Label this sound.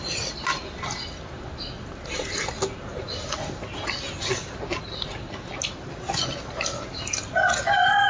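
rooster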